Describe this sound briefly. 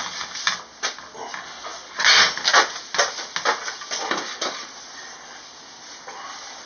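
Irregular metallic knocks and clunks as a motorcycle's old stock exhaust is jiggled and worked free of the bike.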